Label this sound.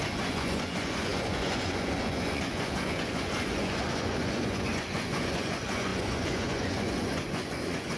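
train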